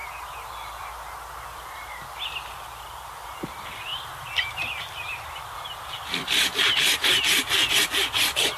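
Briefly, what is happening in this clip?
Small birds chirping and singing in the background.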